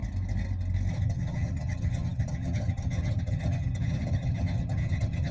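Car engine running loudly and steadily with a deep rumble.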